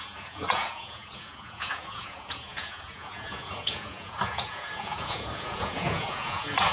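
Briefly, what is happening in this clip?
Steady high-pitched drone of insects, with a few sharp clicks.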